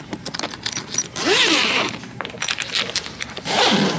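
Zipper on a hard-shell suitcase being worked by hand, a run of many small quick clicks, being tested to see that it works. Short bits of a voice come in about one and a half seconds and four seconds in.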